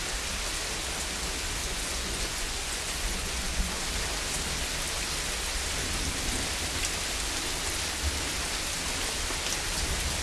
Orzechowa, Gostyń, Polska - Summer Rain and Thunder
This is a recording of rain with thunder made in the backyard garden in the evening. Usi Pro microphones were used in AB position on a Rode Stereo Bar with Sound Devices MixPre-6-II.
województwo wielkopolskie, Polska, July 2021